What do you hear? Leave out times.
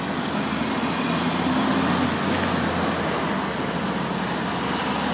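City street traffic noise.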